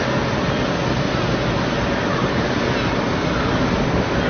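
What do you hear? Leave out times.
A Class 60 diesel locomotive's engine running as it slowly draws a train of tank wagons forward: a steady hum with a low drone.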